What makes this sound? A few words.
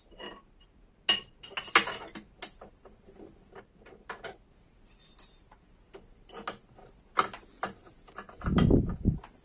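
metal parts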